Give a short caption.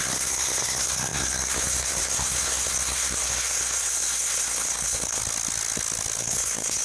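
Small home-built wobbler (oscillating-cylinder) steam engine running flat out on compressed air: a fast, steady clatter with a strong hiss of air.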